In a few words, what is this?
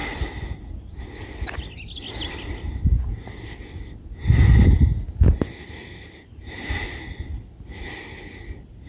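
breathing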